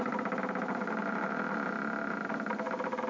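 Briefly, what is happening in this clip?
Homemade belt-driven CNC machine built from photocopier parts running a job. Its stepper motors whine in shifting tones as the bed and tool head move back and forth.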